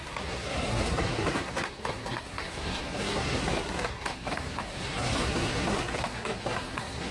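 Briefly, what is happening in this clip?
Covered hopper cars of a freight grain train rolling past: a steady rumble of steel wheels on rail, broken by repeated clicks and knocks as the wheels cross the rail joints.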